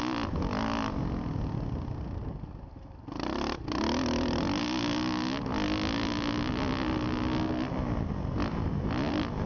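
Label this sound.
dirt bike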